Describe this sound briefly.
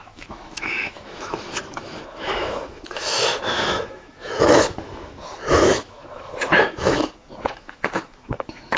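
Close-miked eating sounds from two people chewing and slurping, noodles and spoonfuls of a thin soup taken from a glass cup, in irregular bursts.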